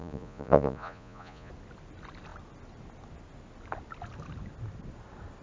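Knocks and small splashes on and beside a plastic sit-on-top kayak as gear is handled at the water's edge, loudest just under a second in, with a few softer clicks after.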